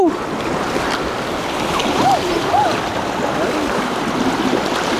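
Sea washing against shoreline rocks: a steady rush of waves with wind on the microphone. A short loud shouted word at the very start.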